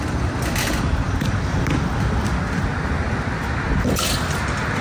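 A basketball bouncing a few times at irregular intervals, the loudest bounce just under two seconds in, over steady low background noise.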